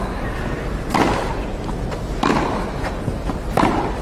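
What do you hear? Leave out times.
Tennis ball struck back and forth with rackets in a long baseline rally.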